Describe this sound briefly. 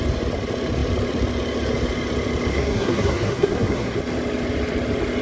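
Motorbike engine running at a steady cruise with road and wind noise.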